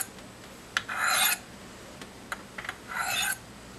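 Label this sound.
knife sharpener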